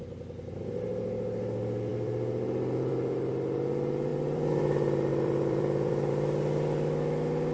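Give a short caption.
2004 Nissan Titan's V8 through JBA long-tube headers and an aftermarket muffler, heard inside the cab under hard acceleration: a loud, deep exhaust note climbs steadily in pitch.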